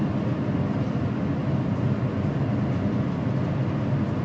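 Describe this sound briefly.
Gas stove ring burner running on a high flame: a steady, unbroken low roar.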